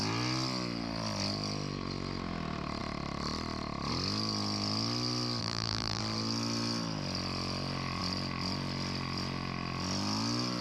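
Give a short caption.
Snow bike engine revving up and down over and over.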